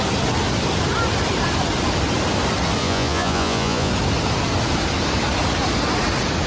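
Waterfall: white water pouring over a low masonry weir into a rocky pool, a steady, even rush.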